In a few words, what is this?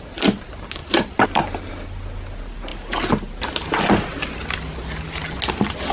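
slime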